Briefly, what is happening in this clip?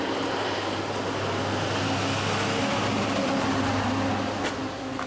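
A road vehicle passing by.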